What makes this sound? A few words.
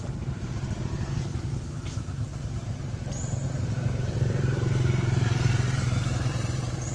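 vehicle engine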